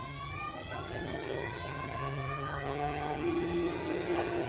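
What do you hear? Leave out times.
Kintetsu 7000 series train's Mitsubishi GTO-thyristor VVVF inverter whining as the train pulls away and accelerates.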